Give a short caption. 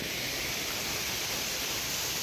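Steady rush of a waterfall and rocky forest stream.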